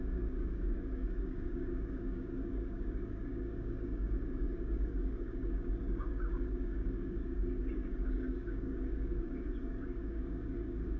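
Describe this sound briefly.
Low, steady engine and road rumble of a vehicle creeping along a car ferry's deck, heard muffled through a camera mounted on the vehicle.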